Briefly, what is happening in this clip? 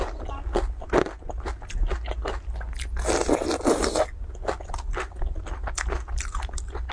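Close-miked eating of fried dough sticks (youtiao) and soup-soaked pieces: continual chewing and biting with crisp crunching and wet mouth sounds.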